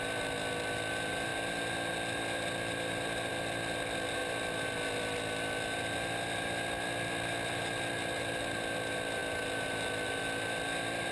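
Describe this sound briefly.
Engine of a small open-cockpit racing car heard onboard at racing speed.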